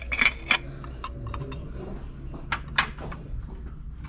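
Ceramic cat-shaped salt and pepper shaker being handled and set down, giving a handful of separate light clinks and knocks.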